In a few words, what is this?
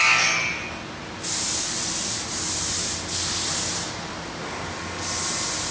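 spray gun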